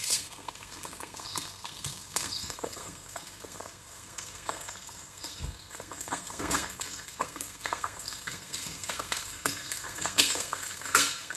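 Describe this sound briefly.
Eggs frying in a pan, sizzling and crackling steadily. A few louder knocks and scrapes of a spatula against the pan come through.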